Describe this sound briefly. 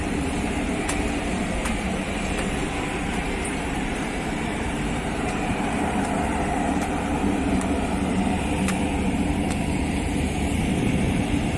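Steady low drone of a car ferry's engines, with a few faint clicks.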